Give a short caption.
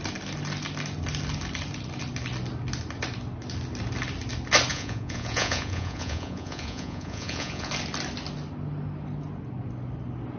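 Thin plastic packaging crinkling and rustling as a small item is unwrapped by hand.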